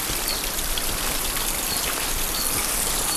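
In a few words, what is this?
water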